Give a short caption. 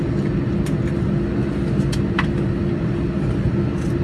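Airbus A321 cabin noise on the ground: the engines' steady hum, a constant tone over a low rumble, with a few faint clicks.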